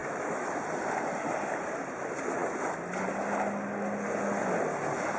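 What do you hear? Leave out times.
Jet ski running out on open water, mostly a steady hiss of engine, spray and wind on the microphone.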